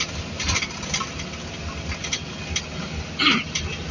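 Engine and road noise heard inside the cab of a moving vehicle: a steady low rumble with scattered light rattles, and one brief higher-pitched sound a little after three seconds in.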